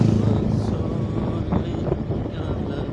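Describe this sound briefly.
Motorcycle riding along a road.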